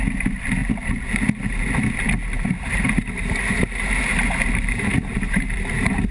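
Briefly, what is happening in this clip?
Steady, loud rush of wind on the microphone and water streaming past the hull of a 29erXX skiff sailing fast in about 30 knots of wind, with spray splashing over the camera. A few short knocks break through now and then.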